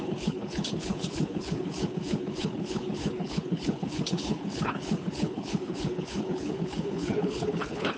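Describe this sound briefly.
Forging power hammer working at a rapid, even rhythm of strokes while a red-hot steel ring is forged on a mandrel bar.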